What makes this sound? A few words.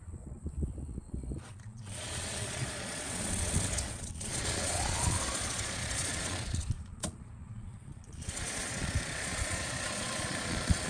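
electric fillet knife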